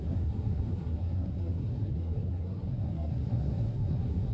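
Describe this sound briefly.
Cab interior of a Dodge Ram with a 24-valve Cummins 5.9-litre inline-six turbo-diesel under way: a steady low engine and road rumble. The freshly rebuilt 47RE automatic is out on the road.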